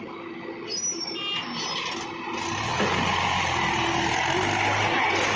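Diesel engine of a Mahindra 575 DI tractor running. About two and a half seconds in it grows louder and fuller as the tractor pulls off with a trolley loaded with earth.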